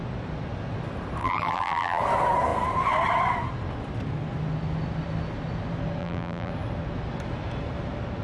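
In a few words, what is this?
car tyres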